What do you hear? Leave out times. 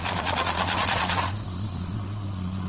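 Jiffy Pop foil pan shaken rapidly back and forth over a butane camp stove burner.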